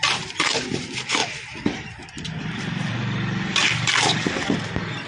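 Mason's steel trowel scraping and knocking on wet cement mortar and bricks, a handful of short sharp scrapes with the loudest pair near the end. A low steady hum comes up in the background about halfway through.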